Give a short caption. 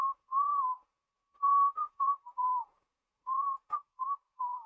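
A man whistling a tune through his lips: a string of short notes around one pitch, with small slides up and down.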